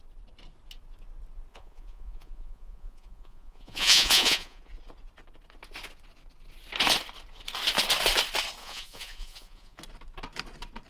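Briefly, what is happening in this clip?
Measuring-and-marking handling noise: a tape measure being worked, small clicks, and several short, scratchy strokes of a pencil on a wall panel.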